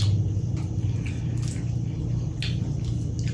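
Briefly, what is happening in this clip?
Crawfish being peeled by hand, with small scattered shell cracks and wet squishes of meat in sauce, over a steady low hum.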